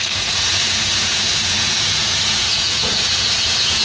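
Chopped vegetables sizzling steadily in hot oil in a steel kadai.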